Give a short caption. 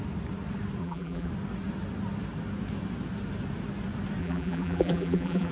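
Steady outdoor background noise.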